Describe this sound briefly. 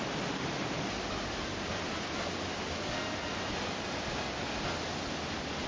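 Mountain river and waterfall rushing through a rocky gorge: a steady, unbroken rush of white water.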